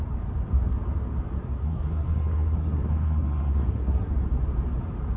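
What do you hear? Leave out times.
Steady low rumble of road and engine noise heard inside the cabin of a Rolls-Royce Silver Spirit cruising at road speed.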